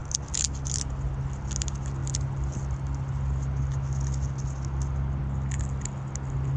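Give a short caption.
Prehensile-tailed porcupine crunching a hard snack held in its forepaws.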